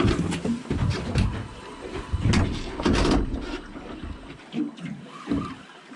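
Wind buffeting the microphone in irregular gusts, with scattered clicks and knocks; it eases off about four seconds in.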